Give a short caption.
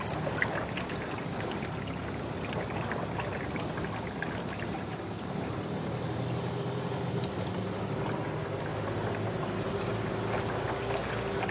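Aluminium boat moving slowly up a narrow creek: water trickling and lapping along the hull over a steady motor hum.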